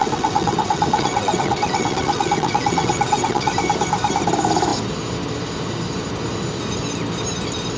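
Road and engine noise of a moving car, with a rapid, evenly pulsing tone pattern over it that stops a little past halfway and starts again near the end.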